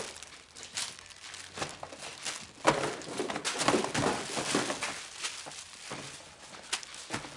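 Plastic packaging crinkling and rustling as goods are handled, with scattered light knocks and footsteps. The crinkling is heaviest about three to five seconds in.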